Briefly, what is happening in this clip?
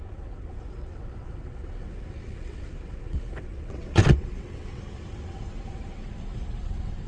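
Steady low engine rumble heard inside a car's cabin while it waits at a railroad crossing.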